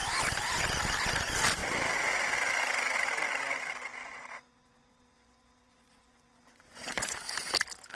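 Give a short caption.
Onboard-camera sound of an HPI Savage XS Flux brushless RC monster truck running away at speed through long grass, its throttle not cut because the failsafe failed to kick in: loud rushing noise of the motor, drivetrain and tyres in grass, with a whine.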